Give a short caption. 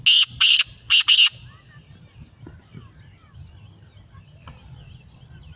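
Black francolin calling.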